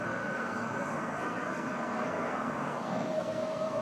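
C-Train light rail train running along the track at speed: steady wheel-on-rail running noise with a high electric whine that fades out about two seconds in, and a lower whine that comes in about three seconds in.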